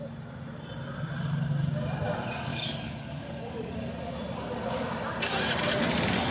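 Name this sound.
traffic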